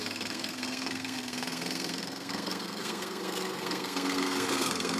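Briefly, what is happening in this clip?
Walk-behind rotary lawn mower's small single-cylinder petrol engine running steadily while the mower is pushed across grass. Its pitch dips briefly a few times.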